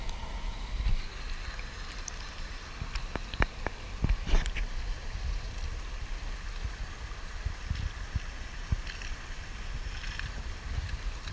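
Pool water lapping and sloshing gently against a camera held at the surface, with a low rumble and a few short clicks and knocks.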